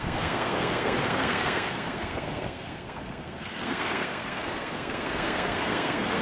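Small waves washing in over the shallows, the rush of surf swelling and fading twice, with wind buffeting the microphone.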